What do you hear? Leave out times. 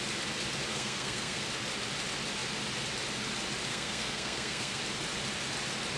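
Steady rushing noise of a model freight train's wheels rolling along the track, even and unbroken throughout.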